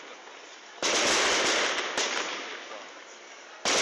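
Fireworks bursting overhead: two sudden loud bangs, about a second in and near the end, each dying away over a couple of seconds.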